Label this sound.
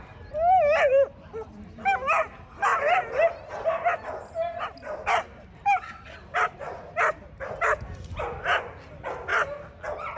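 dog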